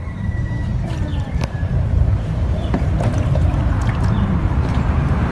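Kava being mixed and strained by hand in a wooden kava bowl with a hibiscus-fibre strainer: water sloshing and trickling, louder in the second half, over a steady low rumble.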